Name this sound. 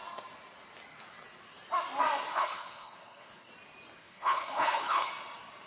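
hornbill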